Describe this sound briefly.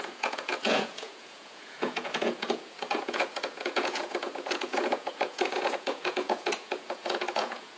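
Pliers clicking and scraping as a red wire nut is twisted tight onto three bare copper ground wires.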